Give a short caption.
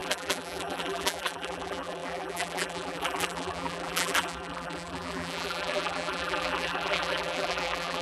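ÖBB class 2095 narrow-gauge diesel-hydraulic locomotive running hard as it pulls its passenger coaches past.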